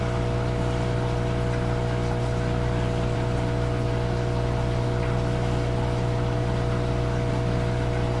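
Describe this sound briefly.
Steady, unchanging machine-like hum with several constant tones over a faint even hiss.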